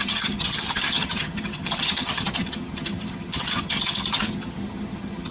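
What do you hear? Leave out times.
Typing on a computer keyboard.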